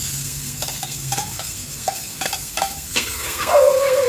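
Minced garlic sizzling in hot oil in a wok, a metal spatula stirring it with sharp clicks and scrapes against the pan. Near the end a loud, high wavering whine comes in over the frying.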